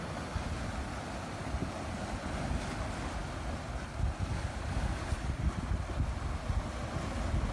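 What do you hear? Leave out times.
Wind rumbling and buffeting on the microphone over a steady wash of waves.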